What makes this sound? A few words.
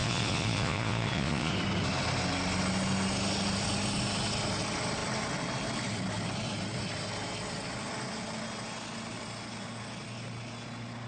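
motorcycle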